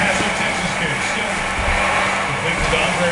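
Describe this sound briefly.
Television sound playing in the room: a steady hum with faint, indistinct voices.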